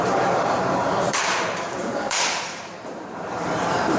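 A baseball bat strikes a ball with one sharp crack and a short ring about two seconds in, with a shorter, softer burst of noise about a second before it.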